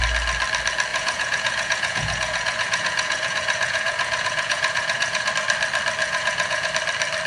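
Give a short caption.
Homemade can-boiler steam engine running, its syringe piston driving a spinning CD flywheel, with a steady, rapid rhythmic clatter and a constant whine.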